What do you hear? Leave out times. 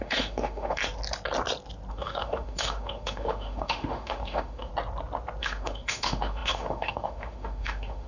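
Close-miked chewing of a woman eating fufu with egusi soup by hand, with many irregular sharp mouth clicks and smacks.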